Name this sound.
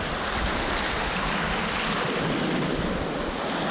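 waves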